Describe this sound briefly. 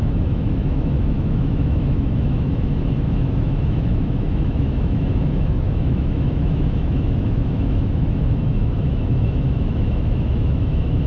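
Dodge Ram 1500's 5.7-litre Hemi V8 pulling under sustained acceleration at autobahn speed, heard from inside the cab over heavy road and wind noise.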